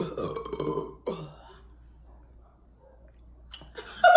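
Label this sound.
burp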